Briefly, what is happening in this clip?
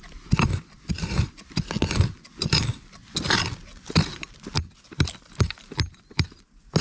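Short-handled mattock chopping into stony, root-filled earth.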